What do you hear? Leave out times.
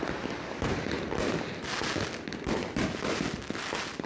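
Fireworks going off in a dense, continuous barrage.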